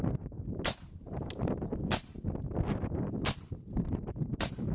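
Suppressed AR-15 with a QSM titanium thread-on suppressor firing 5.56 mm, 55-grain rounds. There are four loud shots evenly spaced about a second and a quarter apart, with fainter sharp cracks between them.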